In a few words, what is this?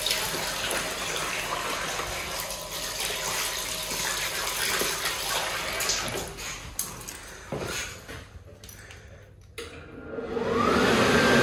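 hand dryer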